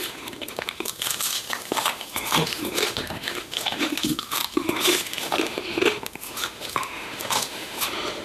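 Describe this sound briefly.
Two people chewing and biting into McDonald's chicken nuggets and french fries, with many small crisp crunches and wet mouth sounds that keep coming irregularly.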